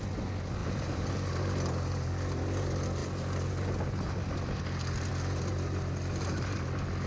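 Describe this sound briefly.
Hammerhead GTS 150 go-kart's 150cc four-stroke engine running steadily under throttle while driving through grass, heard loud from the driver's seat.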